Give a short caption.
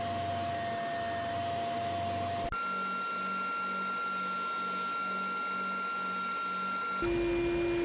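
Benchtop belt sander running with shop-vacuum dust collection while weathered wood boards are sanded.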